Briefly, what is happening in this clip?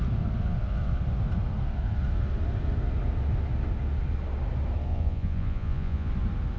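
Ram Power Wagon pickup driving slowly over a dirt and gravel track: a steady low rumble of engine and tyres.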